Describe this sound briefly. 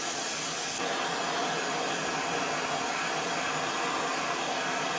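Oxy-fuel gas welding torch flame burning with a loud, steady hiss, heating a steel part.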